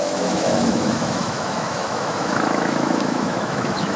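Outdoor wind noise: a steady rush with a low rumble from wind on the microphone. A faint steady hum sits underneath.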